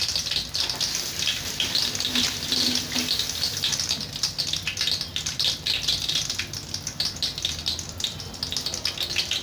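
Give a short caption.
Whole snakehead fish frying in shallow oil in a wok.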